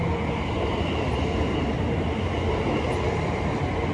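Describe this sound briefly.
A Greater Anglia Class 720 Aventra electric multiple unit passes close by on the adjacent track. Its wheels rumble on the rails with a high steady whine above them.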